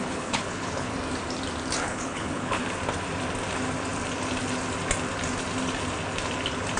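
Small mackerel shallow-frying in hot oil in a stainless steel pan: a steady sizzle with a few sharp pops scattered through it, the fish near the end of cooking. A faint steady hum sits underneath.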